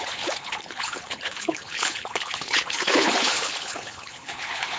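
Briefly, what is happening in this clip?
Fish feeding at the water surface, with irregular small splashes and slurps as they take floating feed pellets.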